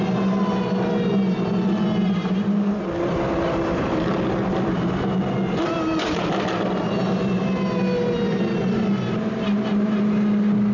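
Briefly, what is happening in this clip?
Apollo Intensa Emozione's V12 engine running at steady revs.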